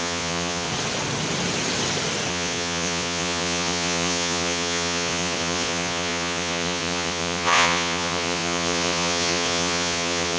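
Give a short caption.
Steady hiss of background noise.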